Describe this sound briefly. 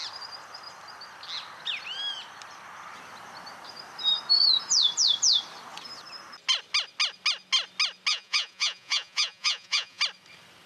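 Green-barred woodpecker calling: two long runs of loud, rapid, evenly spaced calls.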